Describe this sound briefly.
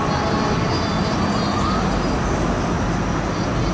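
Steady rumble of street traffic, slowly getting quieter.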